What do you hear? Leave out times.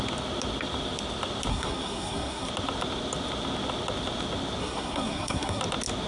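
Scattered small clicks and taps of a metal pick prying at the plastic airbag connectors on the back of a car's driver airbag module.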